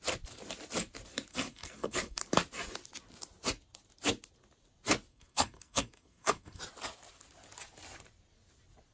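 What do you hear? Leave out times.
Hands kneading and pressing glossy slime: quick, irregular sticky clicks, pops and crackles as the slime stretches and pulls apart, coming in bursts with a few short pauses.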